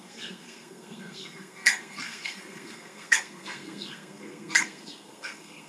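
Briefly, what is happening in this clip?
Porcupine chewing raw vegetables: a stream of short, sharp crunches and clicks, with a few loud snaps of bitten vegetable.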